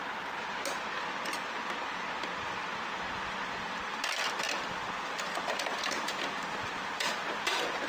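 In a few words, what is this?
printer parts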